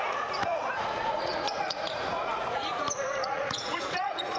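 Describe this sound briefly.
Live game sound of basketball in a gym: the ball bouncing and sneakers squeaking on the court in quick short squeaks, over the voices of players and spectators echoing in the hall.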